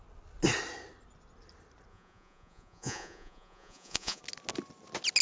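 Hand tools being handled on an asphalt shingle roof: two brief scraping sounds, about half a second in and about two and a half seconds in, then a quick run of sharp clicks and rattles near the end.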